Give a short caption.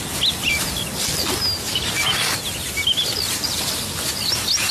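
A songbird singing.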